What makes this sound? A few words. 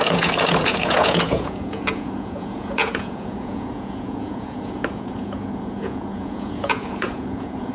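sewing machine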